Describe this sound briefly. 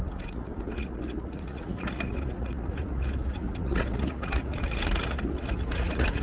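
Footsteps on a wooden boardwalk, heard as scattered light clicks and knocks over a steady low outdoor rumble.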